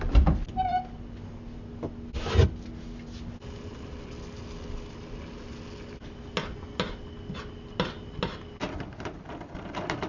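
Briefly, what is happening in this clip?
Kitchen clatter while oatmeal is made in a saucepan on a gas stove: a string of separate clinks and knocks of a pot, utensils and a cutting board, over a faint steady hum.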